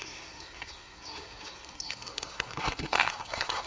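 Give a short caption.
Crunching and crackling on gravel as a European hedgehog noses and shuffles among the stones.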